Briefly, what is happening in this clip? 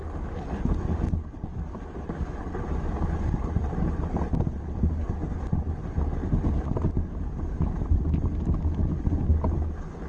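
Wind buffeting the microphone of a mountain bike's action camera while riding over a rough, stony dirt track, with steady tyre rumble and frequent clicks and rattles from the bike.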